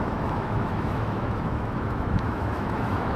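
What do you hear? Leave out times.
City road traffic with a steady low rumble.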